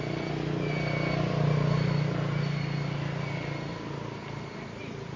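A motor vehicle passing nearby, its low engine hum swelling to a peak about one and a half seconds in and then fading away.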